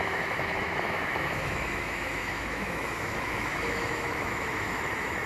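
Lion 933 brass kerosene pressure burner running at full flame under a boiling pot, a steady rushing sound. The flame is strong.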